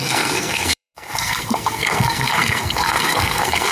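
Hands sloshing and splashing in shallow muddy water, with small trickles and patters; the sound cuts out briefly about a second in.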